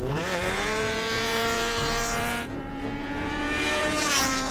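Honda K20A four-cylinder engine in the Civic revving hard as the car accelerates away from a standstill, the pitch climbing through the revs. The pitch drops at a gear change about two and a half seconds in, climbs again, and drops at another change near the end.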